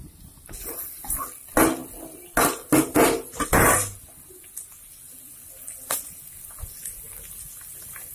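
A steel ladle knocking and clanking against a stainless steel kadai, with several sharp metal strikes between about two and four seconds in and one faint click a couple of seconds later.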